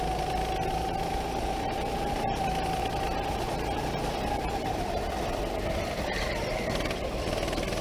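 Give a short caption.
Go-kart heard from on board, running at speed around an indoor track: a steady motor whine that rises and falls gently with throttle through the corners, over heavy rumble and vibration.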